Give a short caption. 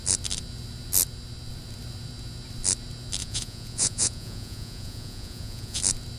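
Neon sign buzzing with a steady electrical hum.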